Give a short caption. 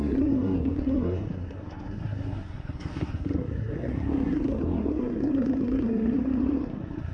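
Enduro motorcycle engine running under load on a rough dirt trail, the throttle opened and closed again and again as the revs rise and fall.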